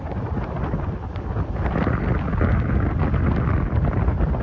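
Wind buffeting the microphone of a phone held out of the open door of a moving express train. Under it runs the train's steady rumble, with short clicks from the wheels on the rails.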